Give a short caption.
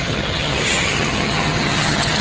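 Surf washing onto a pebble beach.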